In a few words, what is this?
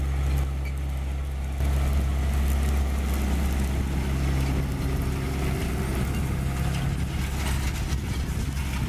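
tractor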